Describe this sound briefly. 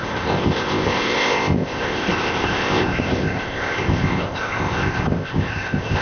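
Freight box cars rolling past close by: a steady rumble of steel wheels on the rails with frequent knocks over the track.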